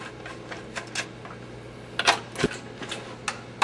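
Light, scattered clicks and taps of plastic radiation-shield plates and screws being handled and lined up, with a small cluster of clicks a little past halfway and a few more near the end.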